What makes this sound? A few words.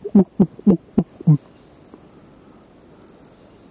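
howler monkey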